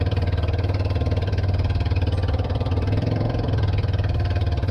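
Small wooden fishing boat's engine running steadily with a fast, even beat.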